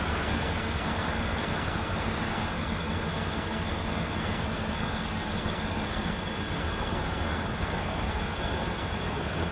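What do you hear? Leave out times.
Steady, even drone of a bus's engine and tyres on the highway, heard from inside the cabin.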